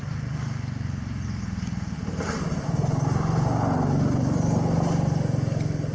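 A motor vehicle's engine passing by off-screen, growing louder about three seconds in and fading again near the end.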